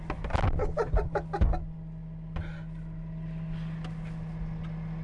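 Garbage truck engine idling steadily, with a burst of clattering knocks in the first two seconds.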